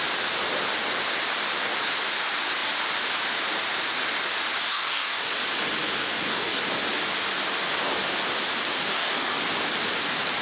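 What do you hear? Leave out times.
Steady rain falling during a summer night thunderstorm.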